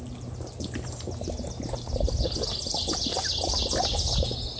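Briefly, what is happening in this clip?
A thirsty person gulping water from a plastic bottle.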